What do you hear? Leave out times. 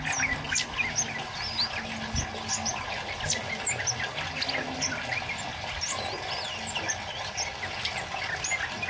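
Kemade songbird singing energetically: a continuous, rapid stream of short high chirps and twittering calls, with louder quick runs of notes now and then.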